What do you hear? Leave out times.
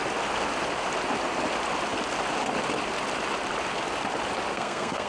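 River water rushing and splashing around a vehicle's tyres as it fords a rocky river crossing.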